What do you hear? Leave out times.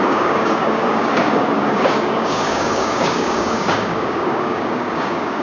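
Great Western Railway HST's Mark 3 coaches rolling slowly past, wheels clicking over rail joints, over a steady rumble.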